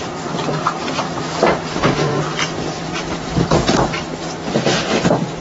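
A few light, separate knocks and taps over a faint steady hum.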